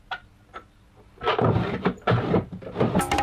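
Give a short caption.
Wooden desk drawers being pulled open, rummaged through and pushed shut: a run of knocks, scrapes and rattles.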